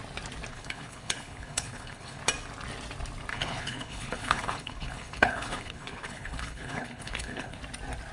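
Wooden spoon scraping ground beef off a plate and stirring it into hot tomato sauce in a stainless steel pot, with sharp clicks of the spoon against the pot, the loudest about five seconds in. The sauce sizzles underneath.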